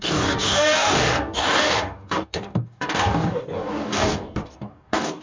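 A cordless drill runs in bursts, its motor whining as it backs out the screws that hold a camper's range hood. This is followed by knocking and rattling as the loosened hood is pulled free and handled.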